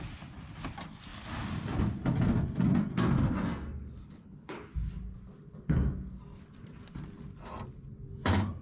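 Handling noise at a metal food smoker: rustling and knocks as its foil bubble insulation wrap is pulled off and the front door is opened, followed by a few separate sharp knocks and clatters.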